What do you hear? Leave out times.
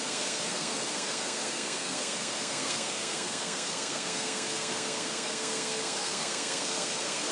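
Steady, loud hiss of factory machinery from powered roller conveyors and a turntable pallet stretch-wrapper, with a faint motor whine coming and going.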